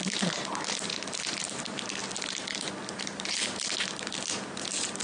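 Plastic-foil wrapper of a Match Attax trading-card pack being crinkled and torn open by hand: a run of irregular crackles and rips as the stubborn pack resists opening.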